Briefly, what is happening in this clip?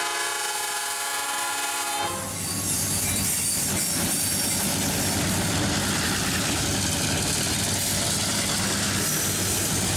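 Multi-chime Nathan air horn on an EMD E8A diesel locomotive blowing three blasts.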